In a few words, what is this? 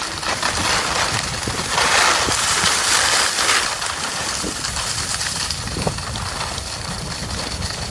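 skis on snow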